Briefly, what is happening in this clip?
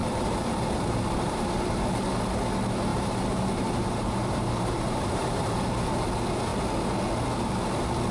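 Steady engine hum and road noise heard inside a car's cabin as it cruises along a highway.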